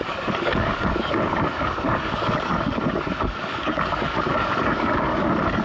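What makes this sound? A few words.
wind and water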